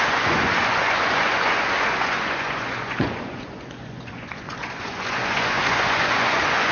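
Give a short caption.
Arena crowd applauding in two swells.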